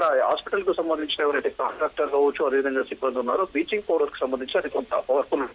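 Speech only: a man reporting in Telugu over a telephone line, his voice thin with the top cut off, talking without a break.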